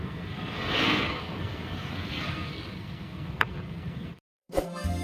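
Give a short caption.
Car driving in town traffic, heard from inside the cabin: a steady low rumble of engine and road noise.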